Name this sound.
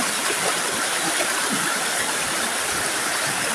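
stream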